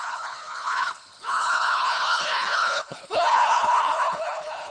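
A person screaming in long shrill cries, broken twice by short pauses, about a second in and about three seconds in.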